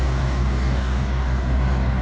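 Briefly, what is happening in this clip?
Steady low drone of a diesel train engine running, over the even hiss of rain.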